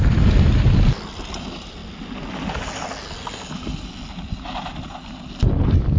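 Wind buffeting the microphone of a camera riding on a mountain bike along a trail, a heavy low rumble. About a second in it drops suddenly to a much quieter stretch of light wind, and the heavy buffeting returns near the end.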